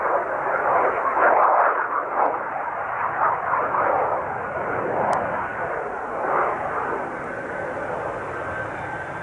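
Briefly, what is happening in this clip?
McDonnell Douglas F/A-18 Hornet's twin jet engines as the fighter flies by low. The noise eases off.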